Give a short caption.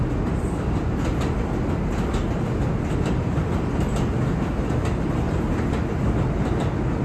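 R142 subway car running on elevated track, heard from inside the car.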